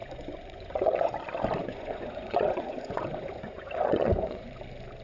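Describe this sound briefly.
Water rushing and gurgling past a submerged camera housing, heard muffled through the housing, swelling and falling irregularly with brief splashy surges.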